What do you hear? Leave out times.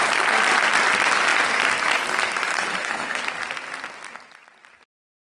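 Concert audience applauding.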